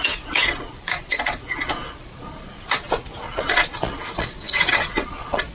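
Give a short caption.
Steel spanner clicking and clinking on double-nutted studs as they are turned into a Lambretta engine's aluminium casing: scattered light metallic ticks.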